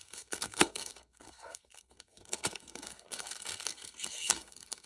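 Clear plastic shrink wrap crinkling and tearing as it is peeled off a DVD case, in irregular crackles, with one sharp loud crackle about a second in.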